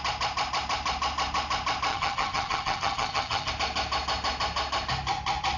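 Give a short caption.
Hydraulic breaker on a Cat mini excavator pounding a concrete floor.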